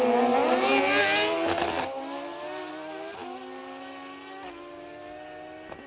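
Two street bikes launching off the line and accelerating hard down a drag strip, their engines climbing in pitch with a short break at each of several gear changes. They grow steadily fainter as they pull away.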